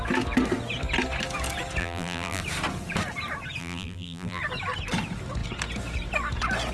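Domestic chickens clucking in a coop, a run of short calls throughout, with a few sharp knocks in the first second or so.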